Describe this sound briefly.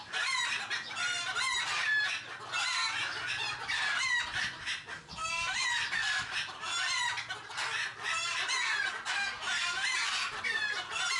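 A flock of red junglefowl clucking and calling without pause, many birds overlapping, with roosters crowing among them.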